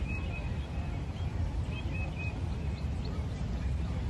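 A steady low rumble, with a small songbird twice singing a short phrase of three quick high chirps: once at the start and again about two seconds in.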